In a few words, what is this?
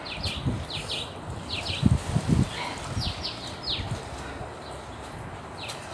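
bird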